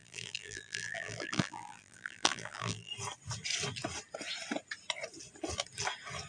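Plastic spice jars being handled and opened: lids twisting and clicking, with rubbing and a scatter of light clicks.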